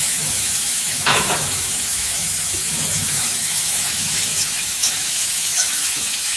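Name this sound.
frying food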